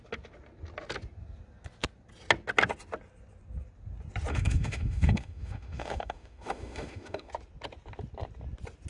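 Irregular clicks and taps of hard plastic side-mirror housing parts being handled and worked loose by hand, with a brief low rumble about four and a half seconds in.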